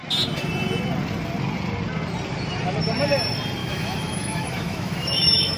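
Busy street traffic, mostly motorbikes and cars, running steadily with the voices of a crowd mixed in.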